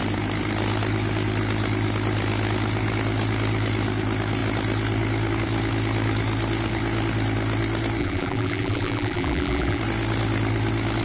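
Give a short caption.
Rolls-Royce Griffon V12 aero engine running on the ground at low speed, the propeller turning.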